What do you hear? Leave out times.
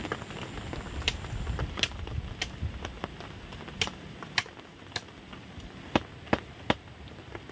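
Wood cooking fire crackling: sharp, irregular pops over a steady hiss.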